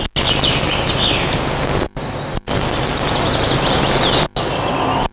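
Small birds chirping over a steady outdoor hiss. The sound cuts out for an instant several times.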